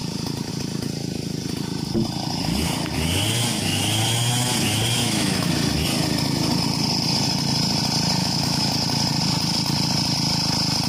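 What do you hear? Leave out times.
Two-stroke chainsaw coming off full throttle out of a rip cut in a log.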